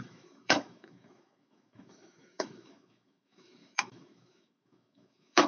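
A small plastic bottle set down on a wooden tabletop with a dull knock, followed by four sharp, separate taps a second or two apart.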